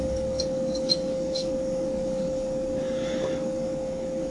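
A few faint small clicks and taps as screws are handled and pushed into a camera cage, the sharpest about a second in, over a steady faint hum tone.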